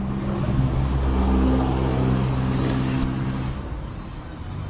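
A road vehicle's engine passing close by, its low hum swelling and then fading over about four seconds. Noodles are slurped at the start and again about two and a half seconds in.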